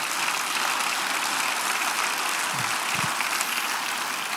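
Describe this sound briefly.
Congregation applauding steadily.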